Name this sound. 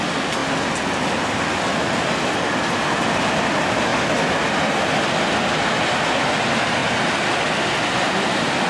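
rain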